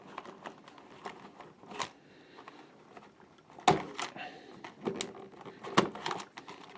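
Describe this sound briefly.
Handling noise inside a small plastic ammo-can battery box: an uneven run of clicks, knocks and rattles with rustling between them, as wire connectors are pulled off and the USB and cigarette-lighter sockets are worked loose and lifted out.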